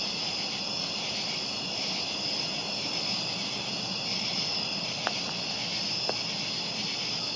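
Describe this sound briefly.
A steady chorus of night insects, trilling at several high pitches without a break.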